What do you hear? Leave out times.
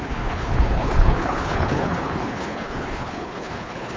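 Diesel engine of heavy construction machinery running steadily with an even hum.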